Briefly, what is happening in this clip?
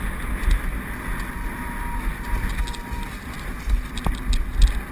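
Mountain bike descending fast over dirt and gravel: a steady rumble of wind on the camera and knobby tyres on the ground.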